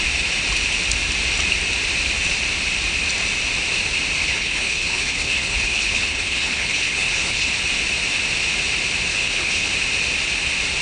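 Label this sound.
waterfall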